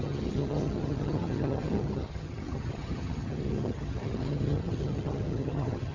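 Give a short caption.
Freight train tank cars rolling past, their wheels clicking over the rail joints. Strong gusts of wind buffet the microphone in heavy low swells.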